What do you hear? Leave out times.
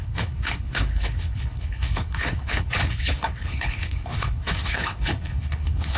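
Tarot deck being shuffled by hand off-camera.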